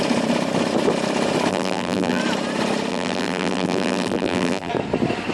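Motorboat engines running under the chatter of a crowd of voices; the sound thins out about four and a half seconds in.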